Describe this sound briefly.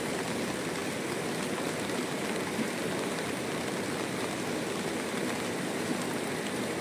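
Steady rain falling, an even, unbroken hiss of water.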